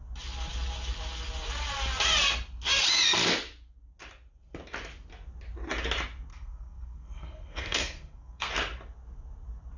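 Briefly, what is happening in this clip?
Cordless drill boring into the base of a wall.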